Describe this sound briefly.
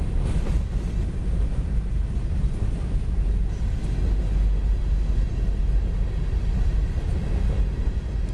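CSX coal train's freight cars rolling steadily past through a grade crossing: a loud, continuous rumble of steel wheels on the rails.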